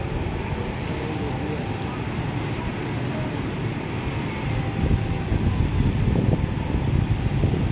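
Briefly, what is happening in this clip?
Steady outdoor city ambience heard from high up: a low hum of road traffic from the avenues below, with indistinct voices of people nearby.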